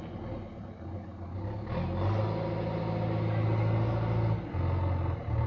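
JCB 3DX backhoe loader's diesel engine running as the machine works. The engine note drops back for about two seconds near the start, then rises again and holds steady, with a short dip near the end.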